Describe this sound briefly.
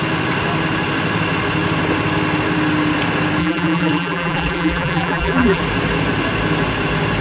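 Steady mechanical hum with faint voices under it.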